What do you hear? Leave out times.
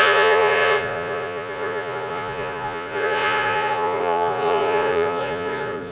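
Yamaha 700 triple snowmobile's three-cylinder two-stroke engine held at high revs with a steady, high-pitched note as the sled skims across open water.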